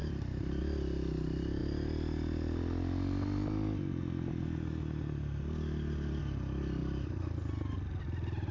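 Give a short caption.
Dirt bike engine under way, revving up and dropping off over and over in pitch as the rider works the throttle and gears.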